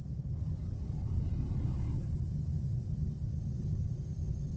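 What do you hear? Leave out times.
Steady low rumble of a car driving along a city avenue in traffic: engine and tyre noise on the road.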